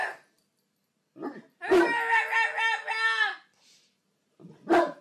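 Large dog barking in single barks: one near the start, two around the middle and one near the end. Between the middle barks and the last comes a high, wavering drawn-out cry lasting about a second and a half.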